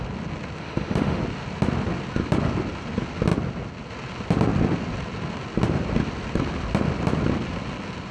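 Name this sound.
fireworks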